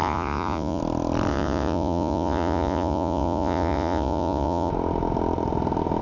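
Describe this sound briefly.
Quad (ATV) engine running under way, heard close from the rider's seat, its revs rising and falling repeatedly as it is throttled and shifted.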